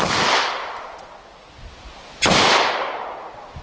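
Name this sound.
pistol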